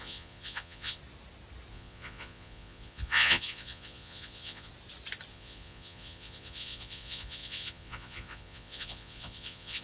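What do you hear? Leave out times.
Fingertips rubbing gold metallic wax over an embossed paper panel, bringing out the embossing.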